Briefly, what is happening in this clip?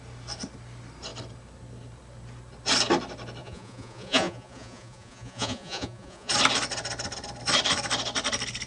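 Small cylinder neodymium magnets and fingertips scraping and clicking against a paper-covered ceramic ring magnet and the tabletop as the magnets are slid and pushed around the ring: a few short scrapes.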